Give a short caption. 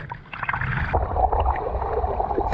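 Water sloshing and gurgling over a steady low rumble, with scattered small clicks.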